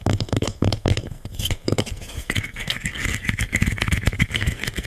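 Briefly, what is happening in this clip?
Fast fingertip tapping on a small plant pot close to the microphone: many quick taps in runs, with brief pauses.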